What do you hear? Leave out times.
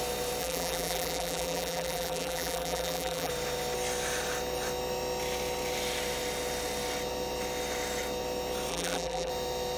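Small rotary tool with a sanding drum running at a steady whine, with a rough rasping that comes and goes as the drum is pressed against padauk wood to shape and smooth a small carving.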